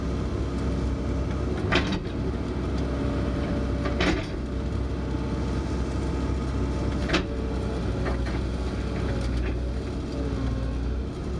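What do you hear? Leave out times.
Kobelco SK160 excavator's diesel engine running under working load, heard from inside the cab, with its pitch shifting as the hydraulics work.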